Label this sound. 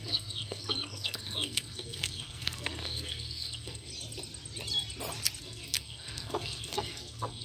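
birds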